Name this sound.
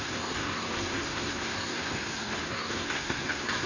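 freight train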